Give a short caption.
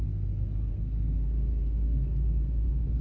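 A car driving: a steady low rumble of engine and road noise, with the engine's hum drifting slowly up and down in pitch.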